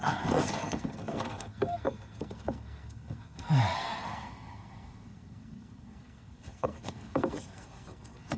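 Hard plastic clicks and knocks from handling a Pontiac Aztek license plate lamp housing and its bulb socket as the lamp is worked out of the rear hatch. A short rush of noise comes about three and a half seconds in and fades away.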